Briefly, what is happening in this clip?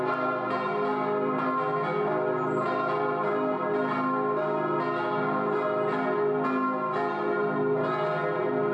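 Church bells from a tower peal of four bronze bells tuned C, E-flat, F and A-flat, cast in 1897 by the Rüetschi foundry in Aarau. Several bells swing and strike together in a continuous, overlapping peal, each stroke hanging on in a long ring.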